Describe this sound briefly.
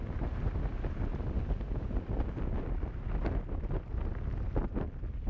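Wind buffeting a GoPro's microphone as a mountain bike rolls along a dirt trail: a steady low rumble.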